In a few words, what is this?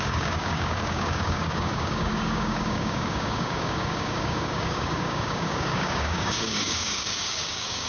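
diesel engine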